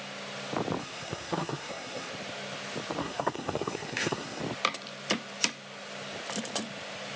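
Plastic ice-pop molds clicking and clattering against each other and the jug as they are handled, in irregular clusters, over a steady low hum.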